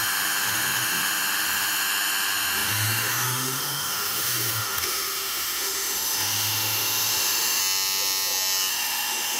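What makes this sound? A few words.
tattoo machine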